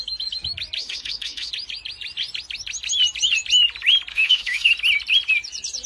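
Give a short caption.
Red-naped ibis calling: rapid series of high, quick notes, some bending up and down in pitch.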